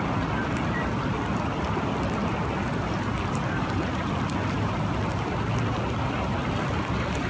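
Steady rushing of flowing river water and rain, with faint scattered ticks of drops.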